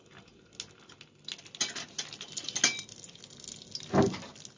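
Cumin seeds sizzling and crackling in hot mustard oil in a small steel tempering ladle, the tadka stage where the oil is hot enough to make the seeds pop. The popping grows busier about one and a half seconds in, and a short louder knock comes near the end.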